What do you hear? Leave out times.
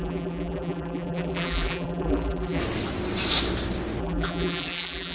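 Large traction elevator car travelling between floors, heard from inside the car: a steady low hum from its DC-driven hoist.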